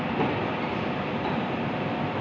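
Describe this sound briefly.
Steady, dense machinery noise of a locomotive shed workshop, with faint steady hums through it and a few light knocks.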